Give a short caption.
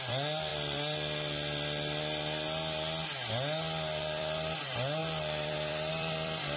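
Husqvarna 395XP two-stroke chainsaw running hard while ripping lengthwise through a sengon log.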